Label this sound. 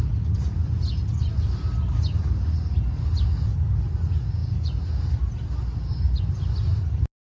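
birds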